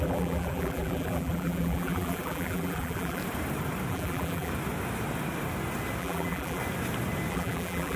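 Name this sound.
traffic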